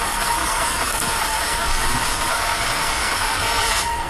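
Steady hiss with a low hum underneath and a faint steady tone, with a brief louder bump about two seconds in.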